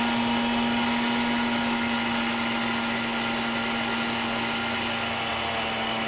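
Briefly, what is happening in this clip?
Foredom flexible-shaft rotary tool running at steady speed with an 800-grit bristle polishing disc, giving a steady whine as a small brass clock wheel is held against it to take off the burrs and polish it.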